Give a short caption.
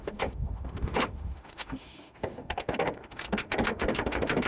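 Quick metallic clicks, clinks and rattles of hand tools and bolts as a steel fog-light bracket is bolted on. The clatter comes in two busy runs with a quieter stretch between them.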